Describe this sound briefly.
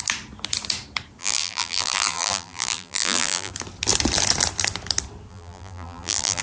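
Clear plastic packaging crinkling and rustling in bursts as it is handled in disposable gloves.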